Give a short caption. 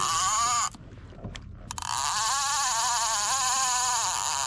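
Conventional fishing reel being cranked fast to bring line in.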